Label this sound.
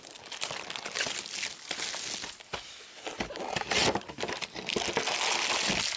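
foil wrapper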